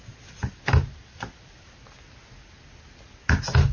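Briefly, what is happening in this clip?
Clear acrylic stamp block knocking against a Memento ink pad and the craft mat as a stamp is inked and pressed.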